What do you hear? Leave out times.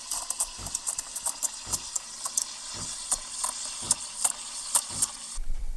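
Espresso machine's steam wand frothing milk in a stainless steel jug: a thin hiss with irregular crackling pops as air is drawn into the milk.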